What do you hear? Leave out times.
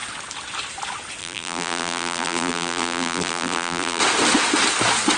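A person swimming in a small pool, splashing and sloshing the water in three long stretches with brief lulls between.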